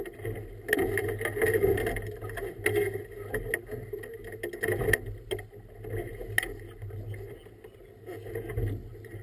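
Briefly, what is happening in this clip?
Choppy river water slapping and splashing irregularly against a small boat's hull, over a steady low hum.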